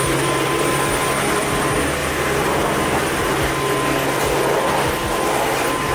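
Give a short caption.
Cordless stick vacuum cleaner running steadily with a constant motor whine.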